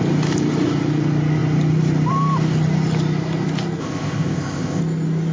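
A steady low hum, with one short chirp that rises and falls about two and a half seconds in.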